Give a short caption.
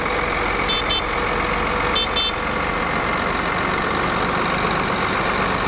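Heavy diesel dump-truck engine running steadily.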